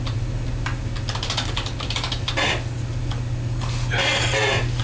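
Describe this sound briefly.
Computer keyboard typing: soft, irregular keystrokes over a steady low hum.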